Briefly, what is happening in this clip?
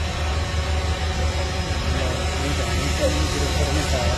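A steady low hum runs under faint, indistinct voices in a large hall.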